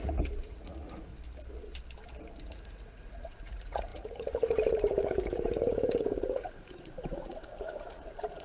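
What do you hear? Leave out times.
Underwater sound picked up by a camera in its housing: a low rumble with a steady scatter of sharp crackling clicks.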